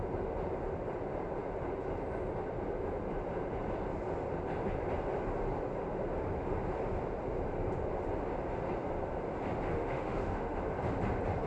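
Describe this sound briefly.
An R62A subway car running in the tunnel, heard from inside the car: a steady loud rumble and roar of wheels on rails.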